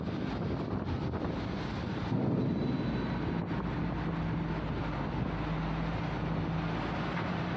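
Heavy diesel truck engine running steadily, a continuous low rumble with a steady low hum that becomes clearer about halfway through.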